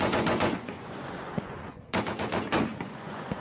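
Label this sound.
machine gun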